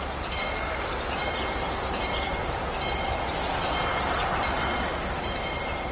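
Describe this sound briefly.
Level-crossing warning bell ringing over and over in quick, even strokes while the crossing barrier rises.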